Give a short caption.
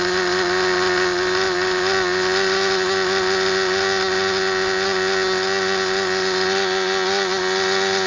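SuperTigre G51 two-stroke glow engine running at high throttle on a test stand, spinning a 10x6 propeller: a loud, steady high-pitched buzz that wavers slightly. The freshly rebuilt engine is still being broken in, its needle not yet leaned to peak.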